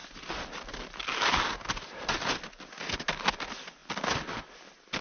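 Footsteps crunching in snow at a walking pace, with an uneven crunch at each step.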